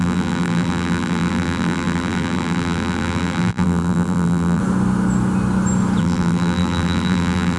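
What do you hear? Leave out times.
A steady, even motor hum, like an engine running at a constant speed.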